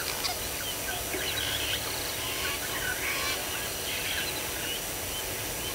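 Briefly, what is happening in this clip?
Several wild birds calling faintly at once, a scattered mix of short calls.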